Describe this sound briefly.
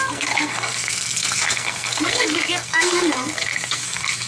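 Mussels sizzling in a hot pan as they are stirred, with a steady hiss and frequent sharp clicks of the shells knocking against each other and the pan.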